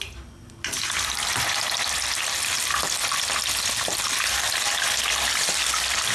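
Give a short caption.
Dishes being washed at a kitchen sink: scattered clinks of crockery and utensils.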